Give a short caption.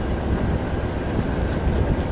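Steady wind rumbling on the microphone aboard a boat at sea, a dense low noise with no distinct events.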